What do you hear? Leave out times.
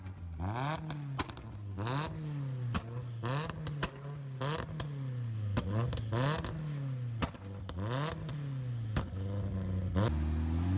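Mitsubishi Lancer Evolution turbocharged four-cylinder engines being revved hard through loud aftermarket exhausts.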